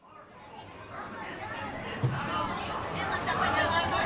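Crowd chatter, fading in from silence over the first second or so, with a single short knock about two seconds in.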